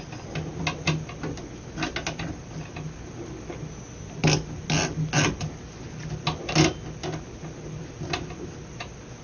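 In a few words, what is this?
timing belt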